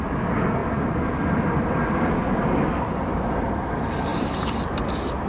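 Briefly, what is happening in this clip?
Steady noise of road traffic.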